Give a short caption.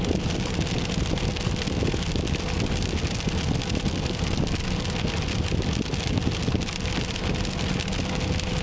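Steady road and engine noise of a car driving at motorway speed, heard from inside the cabin, with a faint constant hum and rain on the car.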